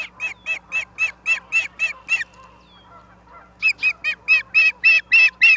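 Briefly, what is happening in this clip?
Ospreys calling.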